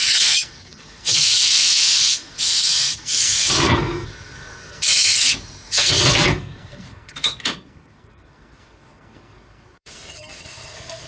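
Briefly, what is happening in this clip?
GS Boxer Swing Pro20 tyre changer working.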